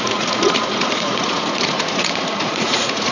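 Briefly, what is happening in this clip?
Model railway wagons clicking and rattling over the track as a rake of box wagons passes, under a faint diesel engine sound from the Bachmann Class 66's sound decoder.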